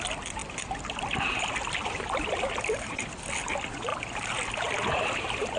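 Moving river water splashing and trickling close by, with small splashes and ticks as a small smallmouth bass is handled and unhooked from a topwater lure. One sharper click about three seconds in.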